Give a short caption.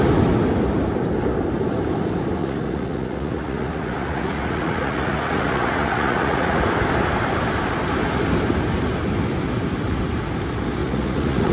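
Ocean surf breaking on a cobble beach.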